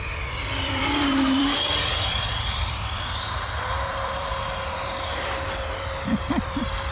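Sebart Mini MB-339 electric ducted-fan model jet flying past: the fan's rushing whine swells to a peak about one and a half seconds in, then fades as the model moves away. Three short low blips sound near the end.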